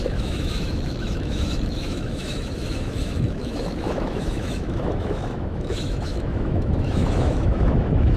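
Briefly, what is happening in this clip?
Steady rush of wind buffeting the microphone over the sound of moving water, with no clear separate events.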